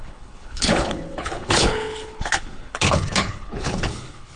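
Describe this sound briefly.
Scrap metal being loaded and shifted about in a pickup truck bed: a run of clangs, knocks and scrapes of metal pieces against each other and the bed, some ringing briefly.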